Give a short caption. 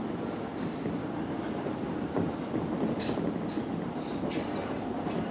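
Osaka Municipal Subway 20 series train running between stations, heard from inside the car: a steady rumble of wheels on rails.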